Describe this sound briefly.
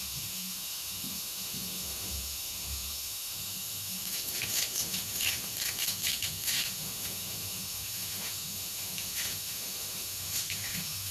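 Thin stream of tap water running into a bathtub, a steady hiss, broken by quick clusters of splashes and clicks as a Cornish Rex cat plays in the stream.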